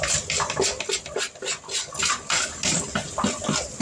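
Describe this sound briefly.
A spoon stirring thick cornbread batter in a plastic bowl.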